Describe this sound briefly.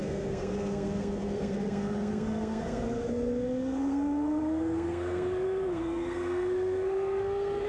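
Kawasaki ZX-6R 636's inline-four engine running hard at high revs on the racetrack.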